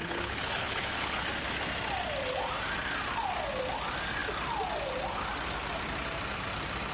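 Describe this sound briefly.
Tractor engines running as a line of tractors with trailers drives past.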